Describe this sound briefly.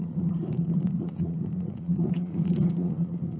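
Car driving, heard from inside the cabin: a steady low engine and road drone, with a few light ticks scattered through it.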